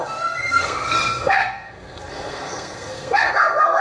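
A dog barking a few short, high barks, once about one and a half seconds in and again after about three seconds.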